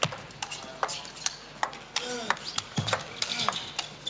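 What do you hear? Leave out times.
Table tennis rallies: the celluloid ball clicking back and forth between the rubber bats and the table in quick, irregular strings of sharp knocks.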